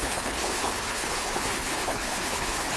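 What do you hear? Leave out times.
Steady rain: an even hiss with many separate drops ticking through it.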